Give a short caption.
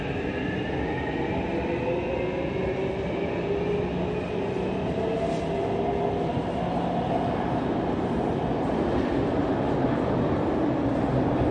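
Kawasaki C151 metro train's permanent-magnet traction motors whining, several tones rising in pitch as the train accelerates away from the station. This settles into a steady running noise of the car and its wheels on the rails in the tunnel.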